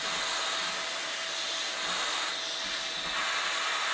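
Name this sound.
vacuum cleaner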